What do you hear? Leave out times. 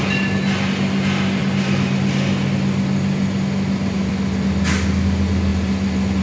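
A steady low hum at one unchanging pitch.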